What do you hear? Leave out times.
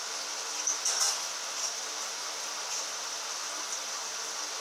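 Steady room-noise hiss with a faint hum.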